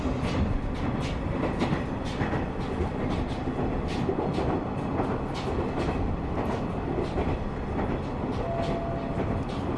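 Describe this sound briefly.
Diesel railcar running on the Kitakami Line, heard from inside the passenger cabin: a steady rumble of wheels on the rails with irregular clicks from the track.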